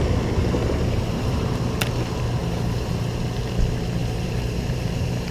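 Steady low hum of outdoor background noise, with one sharp click about two seconds in.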